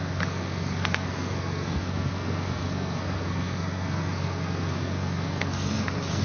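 Steady low background hum with a few faint handling clicks. A short crinkle of plastic packaging comes near the end.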